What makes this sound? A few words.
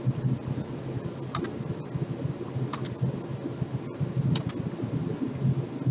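computer mouse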